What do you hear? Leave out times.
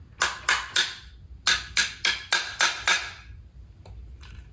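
Parts of a VZ58 rifle being handled and fitted back together.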